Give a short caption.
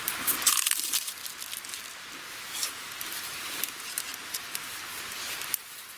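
Crunchy chewing of toasted baguette close to the microphone over the steady babble of a stream.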